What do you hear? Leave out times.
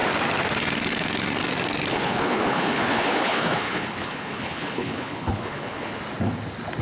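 Small waves washing onto a sandy beach.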